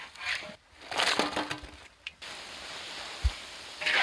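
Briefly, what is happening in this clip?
Puris deep-frying in hot oil in a large aluminium kadai, a steady sizzle throughout. Louder bursts of sizzling come several times, along with metal scraping and clinks as a perforated steel skimmer stirs the puris and lifts them against the pan.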